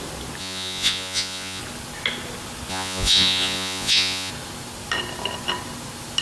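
Crab leg shells cracking and snapping as they are broken open by hand: a string of sharp clicks, about nine in all, the loudest two about three and three and a half seconds in.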